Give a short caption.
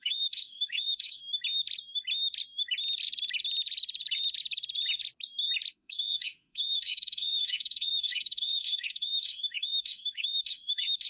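Prenjak, small warbler-like songbirds, chattering noisily: a dense, agitated run of rapid, repeated high chirps with only brief pauses.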